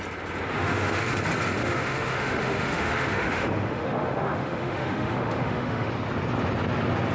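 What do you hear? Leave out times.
Small utility vehicle driving along, its engine running steadily under a continuous rush of road and wind noise.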